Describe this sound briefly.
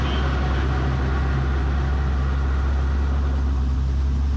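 Robinson R44 helicopter's piston engine running at idle just after start-up, with the main rotor turning: a steady, even low drone.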